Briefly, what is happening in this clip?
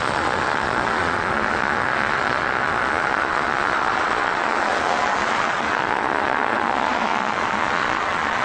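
Jet airliner's engines, a loud steady roar as the aircraft passes close by on landing or takeoff.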